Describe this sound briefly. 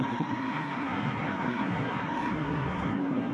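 John Deere 200LC excavator's diesel engine idling steadily.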